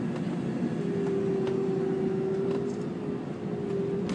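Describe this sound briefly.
Airliner cabin noise on landing: a steady engine whine and rushing noise over a rumble with scattered rattles and clacks as the wheels roll on the runway.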